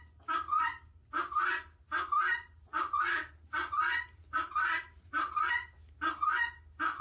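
Helmeted guineafowl calling: a harsh two-note call repeated evenly about a dozen times, stopping near the end.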